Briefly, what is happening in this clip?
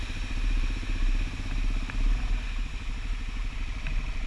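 Motorcycle engine running steadily as the bike rides along on wet gravel, heard from on the bike itself, with a low rumble under it.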